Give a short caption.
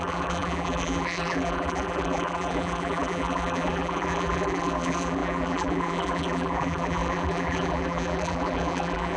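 Light rail trams running along street track: a steady rumble of steel wheels on rail with a faint thin whine and scattered light clicks.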